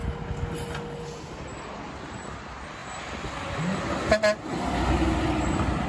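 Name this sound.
truck air horn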